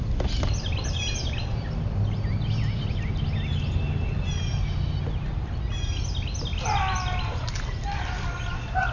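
Birds chirping and calling in quick, repeated short phrases, busiest in the second half, over a steady low rumble.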